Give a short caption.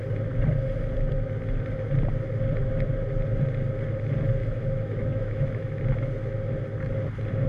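A boat's motor running steadily at speed with a constant hum and the rush of wake spray along the hull.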